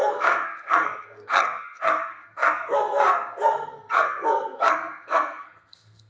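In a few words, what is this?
dog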